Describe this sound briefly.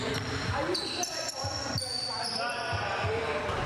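A basketball dribbling and bouncing on a hardwood gym floor, with players' voices echoing in a large hall.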